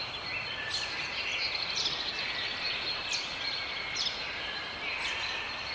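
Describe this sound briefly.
Many small birds chirping and twittering in overlapping short calls, with a steady thin high tone underneath.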